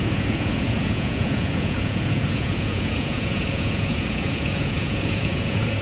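City-centre street ambience: a steady low traffic rumble with hiss and no distinct single event.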